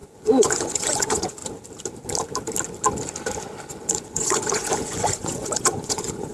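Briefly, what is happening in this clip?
Water lapping and splashing against the hull of a small wooden outrigger boat at sea, an irregular wash broken by scattered short taps and knocks.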